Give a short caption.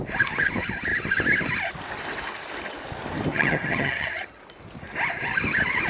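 A spinning reel's drag giving line to a hooked fish, with repeated bursts of a high buzzing whine.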